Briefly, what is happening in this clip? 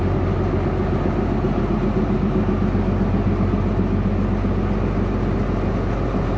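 Alstom ALS-class diesel-electric locomotive idling steadily with a low, even engine hum.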